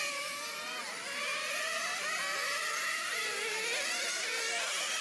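Several 1/10-scale nitro touring cars' small two-stroke glow engines whining, their pitch sliding up and down as they rev and ease off around the track.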